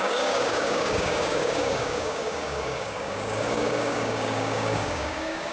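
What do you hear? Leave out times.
Stock C7 Chevrolet Corvette V8 revving through its factory exhaust in Stealth mode.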